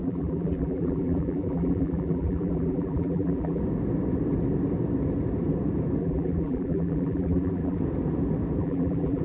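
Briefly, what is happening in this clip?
Steady cabin noise of an Airbus A321neo in cruise flight: an even, low rumble of engines and rushing air heard from inside the passenger cabin.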